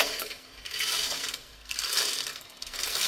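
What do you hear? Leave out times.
Manual chain block on a gantry being worked by hand.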